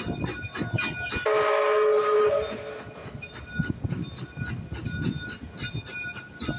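Canadian Pacific steam locomotive passing: its steam whistle sounds one blast of about a second, about one and a half seconds in, over a bell ringing steadily and the low rumble of the train.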